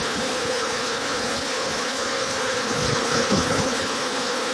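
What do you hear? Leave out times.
Honeybees buzzing at the entrance of a hive, a steady hum of many bees flying in and out. A few low thumps come through at scattered moments.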